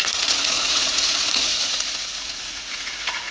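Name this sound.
frying food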